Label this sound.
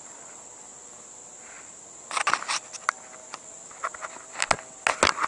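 fishing line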